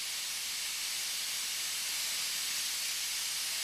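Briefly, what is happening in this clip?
Steady hiss of escaping steam from Mallet steam locomotive 403 standing under pressure.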